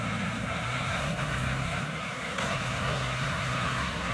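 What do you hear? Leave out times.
Heavy diesel engine of earthmoving machinery running continuously.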